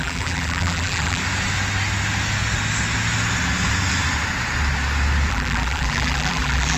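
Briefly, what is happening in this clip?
Steady city traffic noise: cars and buses running along a busy road.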